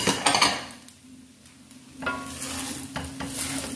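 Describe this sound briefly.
Wooden spatula stir-frying rice in a honeycomb-textured stainless-steel wok, scraping and knocking against the pan in uneven spells, with a light sizzle.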